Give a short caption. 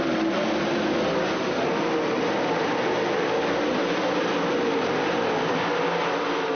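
Dirt late model race cars running together around the oval, their V8 engines loud and continuous. The pitch rises and falls as cars accelerate and pass.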